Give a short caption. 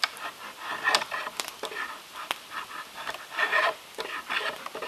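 Drawknife shaving the edge of a pine board clamped in a shaving horse: repeated short scraping strokes of steel on wood.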